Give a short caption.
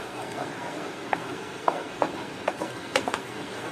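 Wooden spatula stirring a thick tomato-onion masala in a nonstick pan, scraping through the paste.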